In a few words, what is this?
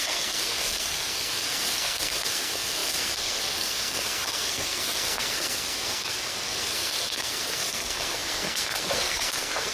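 wind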